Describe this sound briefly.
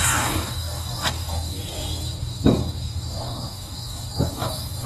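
Insects chirping steadily in a quiet outdoor background, with a few faint taps and clicks spread through it as the painted truck door is handled.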